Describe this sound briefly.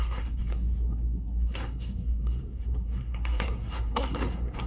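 Painter's tape being pulled, torn and pressed onto tile by hand: scattered short crackles and rips with small taps.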